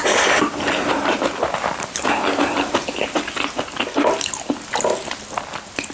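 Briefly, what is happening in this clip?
Close-miked slurping of thin seafood aglio e olio noodles.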